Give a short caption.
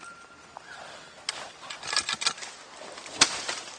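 A digging tool striking and breaking up sandy soil: a handful of sharp, irregular strikes.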